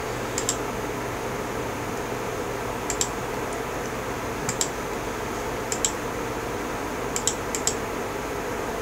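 Computer mouse clicking, short sharp clicks, several in quick pairs, every second or two, over a faint steady hum.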